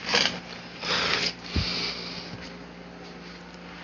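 Soft handling noises: a brief rustle near the start, another about a second in, and a low thump just under two seconds in, over a steady low hum.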